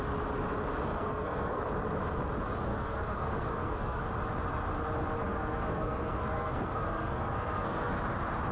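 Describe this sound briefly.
Wind buffeting and road rumble on a GoPro camera riding along on an electric bike.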